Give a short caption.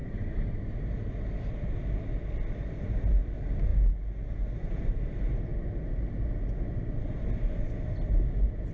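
Car being driven, heard from inside the cabin: a steady low rumble of engine and tyres on the road, with gusts of strong wind buffeting the car and varying the loudness.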